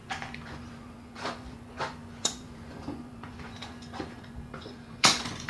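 Scattered clicks and knocks from parts and tools being handled inside a washing machine under repair, the loudest a sharp knock about five seconds in. A faint steady hum runs underneath.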